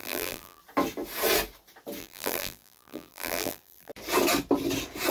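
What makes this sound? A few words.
hand saw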